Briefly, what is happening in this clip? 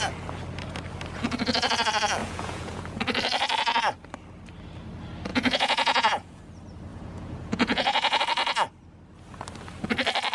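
A goat bleating over and over.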